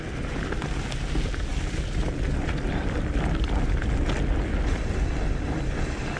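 Fatbike riding over a leaf-covered dirt and mud trail: a steady low rumble from the wide 4.6-inch tyres rolling over leaves and soft ground, with scattered crackles and rattles.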